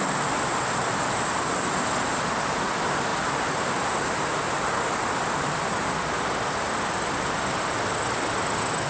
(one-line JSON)
{"title": "Unnamed Road, Тульская обл., Россия - In the grass", "date": "2020-09-13 14:55:00", "description": "You can hear insects and plants making sounds in the grass, trees rustling their leaves, and the wind blowing. At the very end, you can hear the hum of an airplane.", "latitude": "54.82", "longitude": "37.28", "altitude": "127", "timezone": "Europe/Moscow"}